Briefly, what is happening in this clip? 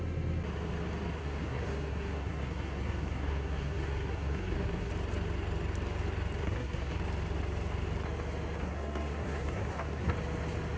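Tractor engine running steadily, driving a trunk shaker clamped to an almond tree during mechanical almond harvesting.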